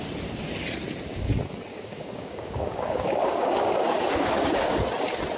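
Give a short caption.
Surf breaking and washing up the beach, with wind buffeting the microphone in low thumps.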